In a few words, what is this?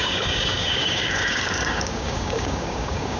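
fishing reel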